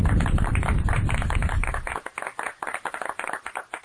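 Applause, dense at first and then thinning out to scattered single claps near the end.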